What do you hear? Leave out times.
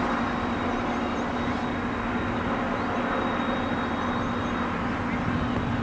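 Open-air ambience at a cricket ground.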